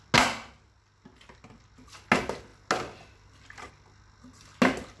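Partly filled plastic water bottle knocking onto a tiled floor as it is flipped: four sharp knocks, the loudest about a third of a second in, two close together around two and a half to three seconds, and one near the end.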